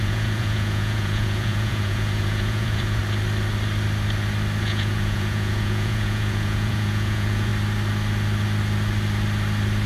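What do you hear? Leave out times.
Light biplane's piston engine and propeller droning steadily in flight, with a rush of airflow over the wing.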